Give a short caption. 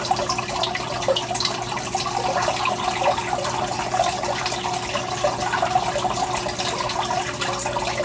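Water trickling and bubbling steadily in a home aquarium, the sound of its water circulation, over a constant low hum.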